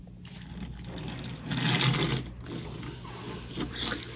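Hot Wheels die-cast Ford Mustang pushed by hand across a wooden tabletop, its small wheels making a light whirring rattle that is loudest about two seconds in.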